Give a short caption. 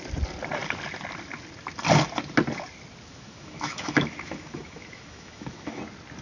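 Water being bailed out of an aquarium with a plastic jug: a few irregular splashes and knocks of the jug, with quieter stretches between them.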